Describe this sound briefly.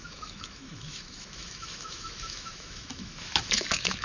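Liquid pouring and trickling amid scattered light clicks of kitchen work.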